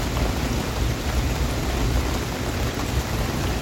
Soundscapes > Nature
STORM-Samsung Galaxy Smartphone Heavy Rain, Rumbling Thunder, Two Loud Rumbles Nicholas Judy TDC
Heavy rain and thunder rumble. Two loud rumbles.
rain, loud